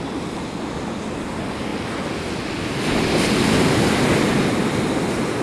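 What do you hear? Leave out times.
Heavy ocean surf breaking on a pebble beach: a steady wash of waves.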